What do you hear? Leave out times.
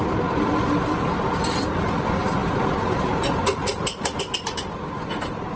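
Steady hum of machine-shop machinery running.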